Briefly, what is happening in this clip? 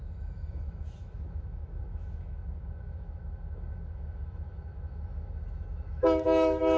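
Utah Railway diesel locomotive approaching, its rumble growing steadily louder as it nears.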